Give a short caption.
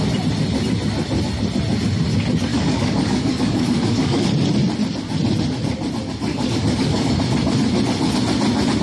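Harz narrow-gauge train running, heard from an open carriage window.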